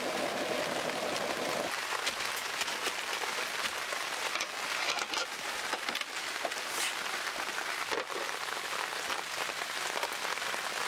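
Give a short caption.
Steady rain falling on tent fabric, heard from inside the tent.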